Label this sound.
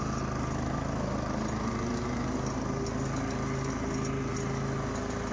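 lawn mower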